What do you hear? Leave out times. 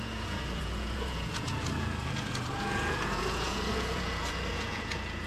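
Traffic on the street.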